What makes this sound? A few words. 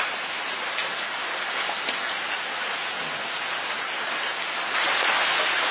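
hiss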